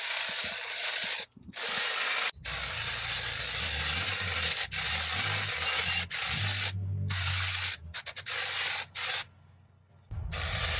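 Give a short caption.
Powered hedge trimmer cutting through an overgrown hedge, its reciprocating blades chattering through the branches. It runs in long stretches that stop and start several times as the trigger is released.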